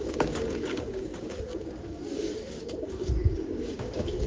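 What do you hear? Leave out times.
A flock of domestic pigeons cooing continuously, many birds overlapping, with occasional wing flaps and sharp knocks.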